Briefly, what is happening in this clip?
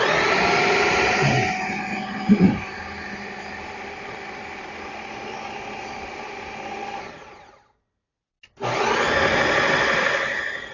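Ninja food processor motor running with its beater blade churning meat filling.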